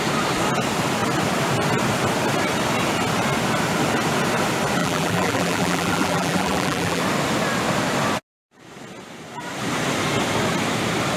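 White water rushing over boulders in a waterfall-fed mountain stream, a steady full wash of water noise. A little under eight and a half seconds in it cuts out to silence for an instant, comes back quieter and builds back to full level about a second later.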